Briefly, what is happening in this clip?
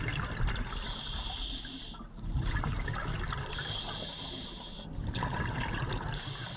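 Scuba diver breathing through a regulator underwater.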